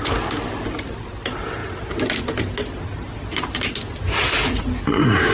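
Light, scattered clicks and taps of a metal nut driver turning a screw in the plastic lower housing of an electric trolling motor, with a brief scraping rustle a little past four seconds in.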